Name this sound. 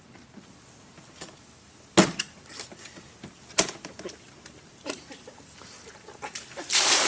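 pouring water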